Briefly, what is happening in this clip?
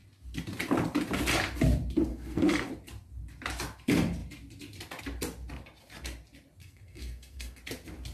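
Irregular knocks, thumps and scuffs of baby monkeys clambering, jumping and landing on tiled surfaces.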